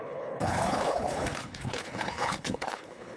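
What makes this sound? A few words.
skateboard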